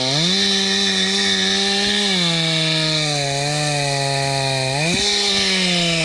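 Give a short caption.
Two-stroke chainsaw cutting oak.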